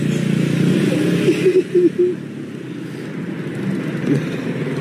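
Street traffic with scooter and motorbike engines running steadily, with a few brief voices in the background about two seconds in.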